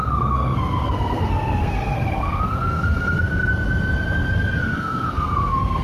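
Fire-rescue truck's siren wailing. Its pitch falls slowly over about two seconds, jumps back up a little after two seconds in, then climbs slightly and falls again. A low rumble runs underneath.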